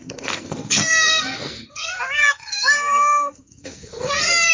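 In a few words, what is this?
cat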